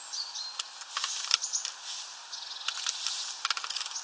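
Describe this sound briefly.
Small songbirds chirping in short, frequent bursts, with sharp ticks and taps among the calls, over a steady hiss.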